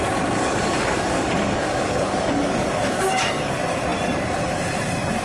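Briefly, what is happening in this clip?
Passenger train running through a rail yard, heard from on board.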